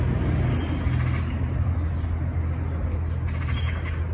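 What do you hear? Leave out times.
Outdoor ambience of small birds chirping a few times over a steady low rumble.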